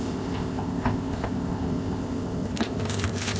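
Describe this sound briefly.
Steady hum of a convenience-store refrigerated display shelf.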